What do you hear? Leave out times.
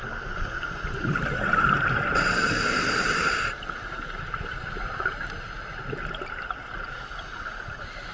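Scuba regulator breathing underwater.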